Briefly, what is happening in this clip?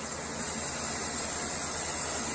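Cook's Saw MP-32 thin-kerf bandsaw mill sawing through a log: its engine runs steadily under load while the band blade makes a continuous hiss of cutting.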